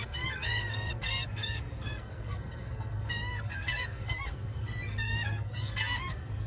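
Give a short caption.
A flock of gulls calling.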